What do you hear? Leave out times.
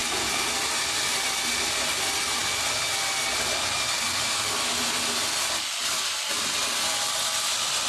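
Electric drill spinning a sanding star wheel against a wooden moulding.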